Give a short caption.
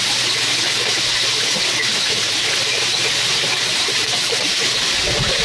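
Marinated chicken fillets sizzling steadily on an electric grill pan.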